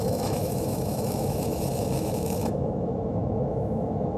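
Stick-welding arc of an E6010 electrode laying a tack weld on steel plate, a steady hiss that cuts off suddenly a little under three seconds in as the arc is broken. A steady low rumble runs underneath throughout.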